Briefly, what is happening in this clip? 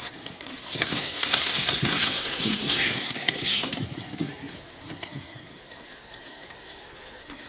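Twin-shaft shredder's steel cutter discs crushing spiky rubber puffer balls.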